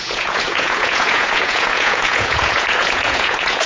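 Audience applauding in a large hall, a steady patter of many hands that starts right away and dies down near the end.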